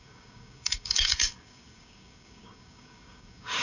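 Steel hair-cutting scissors snipping at a pigtail: a quick run of four or five sharp metallic clicks about a second in.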